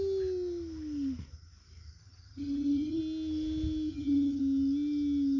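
Two long, drawn-out howls. The first is held, then slides down in pitch and breaks off about a second in. After a short pause a second, lower howl starts and holds fairly steady, sinking a little as it fades near the end.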